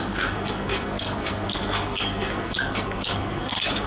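Close-up eating sounds: chewing, lip smacks and small wet mouth clicks scattered throughout, with a denser cluster of crisp bite sounds a little before the end. A faint steady low hum runs underneath.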